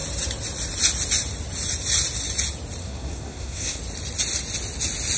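Footsteps crunching and rustling through dry fallen leaves and grass, in irregular steps that are more frequent and louder in the first half.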